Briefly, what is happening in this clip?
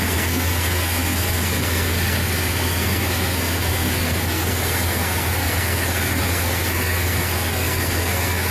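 Chiltern Railways diesel multiple unit idling at the platform: a steady low engine hum.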